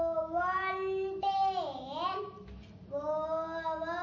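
A child singing a slow, wordless-sounding tune in long held notes, the pitch swooping down and back up about two seconds in; after a short break a new phrase starts near the end.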